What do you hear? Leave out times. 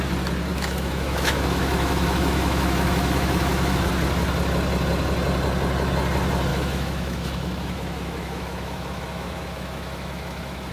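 Nissan TD42 4.2-litre straight-six diesel of a 1990 Nissan Civilian bus idling steadily.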